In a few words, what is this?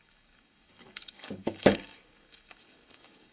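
glue gun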